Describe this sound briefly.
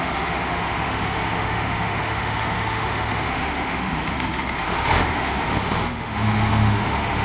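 Diesel engines of two Caterpillar wheel loaders running and working under load as they lift an old crawler tractor between them.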